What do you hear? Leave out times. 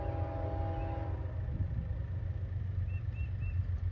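Approaching Norfolk Southern diesel freight locomotive sounding its multi-note air horn for the road crossing.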